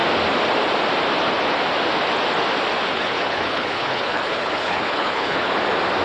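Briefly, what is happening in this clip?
Steady rushing noise of surf at the beach, picked up on a camcorder microphone.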